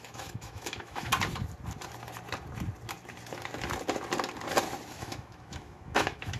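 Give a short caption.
Plastic packaging handled and opened by gloved hands: a plastic mailer bag and the inner plastic bag crinkling and rustling, with scattered clicks and taps.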